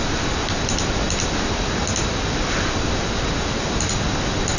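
Light, scattered clicks of a computer mouse and keyboard, a handful spread over the few seconds with some in quick pairs, over a steady microphone hiss.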